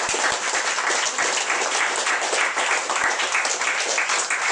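Audience applauding: dense clapping from many hands, with no break.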